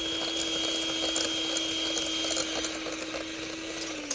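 Electric hand mixer running steadily, beating egg yolks and oil into a thickening mayonnaise, a steady motor whine with light clicking. About four seconds in it is switched off and its pitch falls as the motor winds down.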